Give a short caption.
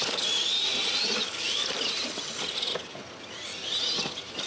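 Two radio-controlled monster trucks racing on dirt: high-pitched electric motor whine rising and falling with the throttle, with tyre noise and several sharp knocks as the trucks land off jumps.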